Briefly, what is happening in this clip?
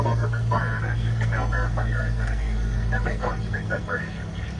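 Steady low drone of a taxiing jet airliner heard inside the cabin.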